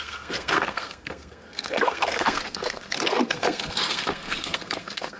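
A crappie hauled up through an ice-fishing hole and flopping on wet, slushy ice: a run of irregular wet slaps and splashes, thickest in the middle.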